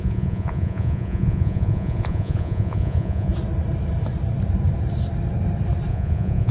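Train crossing a steel railway bridge: a steady low rumble with faint steady tones above it.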